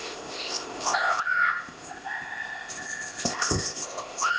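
A rooster crowing: one long, drawn-out crow, with another call starting near the end. A few light knocks sound in between.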